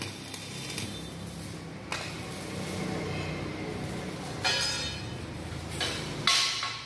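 A few sharp metal-on-steel strikes in a metal fabrication shop, each ringing on briefly with a bell-like tone, the loudest near the end, over a steady low machine hum.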